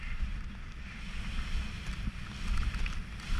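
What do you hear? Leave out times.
Wind buffeting the microphone of a camera riding a fast mountain-bike descent, with knobby tyres rumbling over dirt and loose gravel. Sharp knocks and rattles come now and then as the bike hits bumps.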